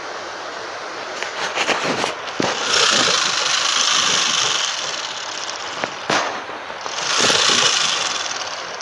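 Crested porcupine in a wire cage trap rattling its raised quills: two long bursts of dry rattling hiss, with scattered sharp clicks and knocks.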